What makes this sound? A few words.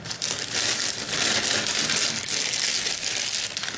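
plastic bag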